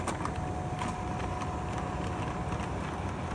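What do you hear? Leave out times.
Hornby OO-gauge Flying Scotsman model train running on sectional track: a steady electric motor hum and faint whine, with scattered light clicks from the wheels and coaches on the rails.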